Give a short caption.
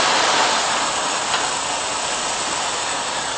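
Steady loud air hiss from the vacuum supply of a manual vacuum lifter with a multi-cup Squid head.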